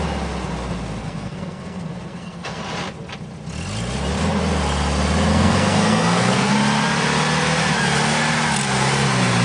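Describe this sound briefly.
UAZ off-road vehicle's engine revving up and down under load as it works through mud and up a dirt slope, the pitch rising and falling with each push of the throttle.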